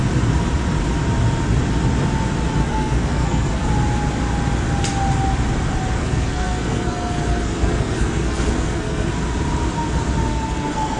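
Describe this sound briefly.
Korail 351000-series IGBT-inverter electric train heard from inside the car, slowing for a station: the motor and inverter whine falls in pitch in repeated steps over a steady low rumble of wheels on track.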